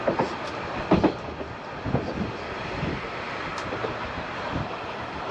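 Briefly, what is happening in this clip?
Bernese Oberland Railway narrow-gauge train running along the track: a steady wheel-and-rail rumble broken by irregular clacks and knocks from the wheels, with a faint high whine now and then.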